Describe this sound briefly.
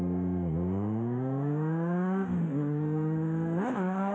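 Triumph Trident 660 inline-three engine through a Blackwidow 200mm aftermarket exhaust: a steady low engine note.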